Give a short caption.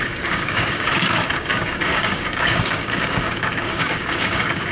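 Ice cubes clinking and rattling against a reusable plastic cup as a straw stirs iced coffee, many quick irregular clicks.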